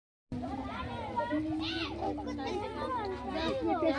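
Indistinct talk and chatter of several women and children, overlapping, after a sudden half-second of total silence at the very start.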